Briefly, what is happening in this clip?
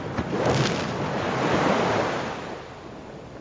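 Ocean waves washing in, rising and falling in three slow surges.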